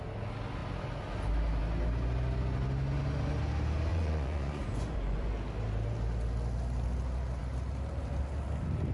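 Scania semi-truck's diesel engine pulling away with a curtain-side trailer. The engine note gets louder and rises in pitch about a second in, then runs steadily as the truck drives off.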